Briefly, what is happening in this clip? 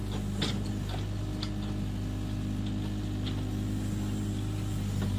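LiuGong hydraulic excavator's diesel engine running steadily as the boom, arm and bucket are worked.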